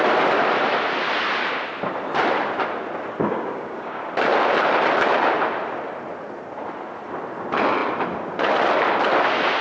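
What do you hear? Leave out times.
Fireworks going off.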